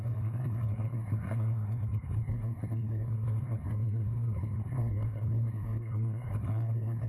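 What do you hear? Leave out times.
Loud, steady low rumble of wind and road vibration picked up by a handlebar-mounted GoPro Hero 2 on a bicycle riding on wet streets.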